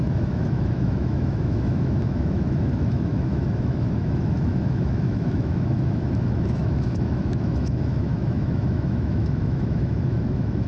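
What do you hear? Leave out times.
Steady, deep cabin noise of a jet airliner climbing after takeoff: engines and rushing air heard from inside the cabin.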